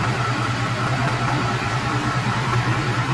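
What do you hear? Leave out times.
Self-loader truck's engine idling steadily.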